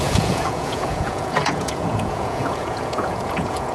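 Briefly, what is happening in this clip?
Steady noise of water and wind around a boat on a river.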